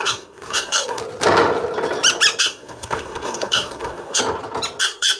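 Parrot giving clusters of short, rapid, high squeaky calls, three to five at a time, several times over.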